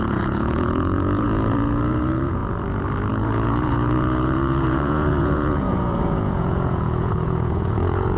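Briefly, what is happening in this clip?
Honda XR100R's small air-cooled single-cylinder four-stroke engine under hard riding on a motocross track, revving up and falling back again and again, heard from the rider's helmet camera.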